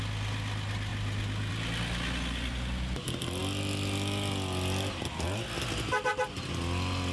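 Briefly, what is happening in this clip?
Engines of classic cars driving slowly past one after another, each car's note steady and low, changing abruptly several times as the picture cuts.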